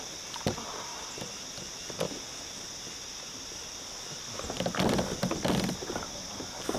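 Insects buzzing steadily with a high, even drone, with a couple of light knocks early on. About five seconds in comes a short, louder spell of knocking and water noise as a hooked bowfin is being netted beside a kayak.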